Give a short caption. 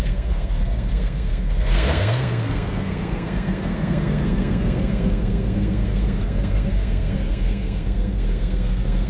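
Chevrolet T50 cabover truck's engine idling, heard from inside the cab.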